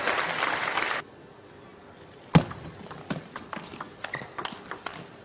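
Arena crowd noise that cuts off abruptly about half a second in, then a table tennis rally. One sharp knock is followed by a quick, irregular run of light clicks as the celluloid ball strikes bats and table.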